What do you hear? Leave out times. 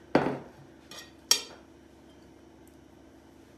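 Kitchen bowls and utensils being handled and set down on the counter.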